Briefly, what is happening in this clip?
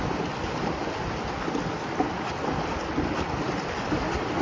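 Water rushing and splashing steadily along a fishing kayak's hull as it moves at speed, with wind on the microphone.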